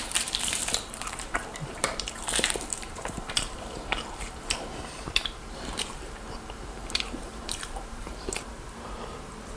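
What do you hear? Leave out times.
Close-miked biting, crunching and chewing of crispy Korean-style whole fried chicken.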